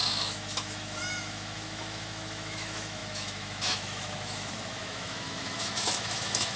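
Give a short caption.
Mini excavator's diesel engine running steadily as it digs and dumps mud, its note shifting slightly in pitch as the arm works, with several short sharp clanks from the bucket and arm.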